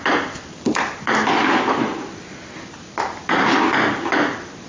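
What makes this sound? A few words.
ping pong ball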